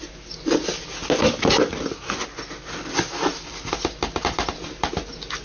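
Cardboard Daz washing-powder box handled by hand: a run of irregular rustles, scrapes and taps, the loudest cluster about a second in.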